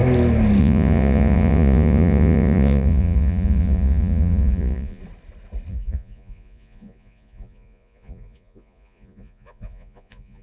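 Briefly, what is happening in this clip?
Sea-Doo RXP-X personal watercraft's supercharged three-cylinder engine running hard with the wake rushing past.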